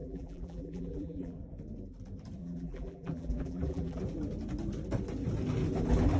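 Several racing pigeons cooing at once, overlapping low wavering calls, with scattered short clicks; the cooing grows louder near the end.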